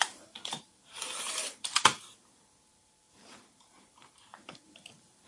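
Rotary cutter slicing through sewn quilting fabric along an acrylic ruler on a cutting mat, a short rasping cut a little over half a second in and another starting near the end. A few light clicks come from the ruler and cutter being handled.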